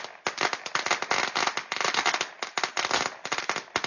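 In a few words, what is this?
firecrackers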